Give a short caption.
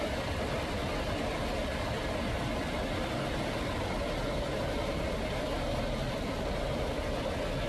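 Cabin noise of an Airbus Helicopters H125 in flight.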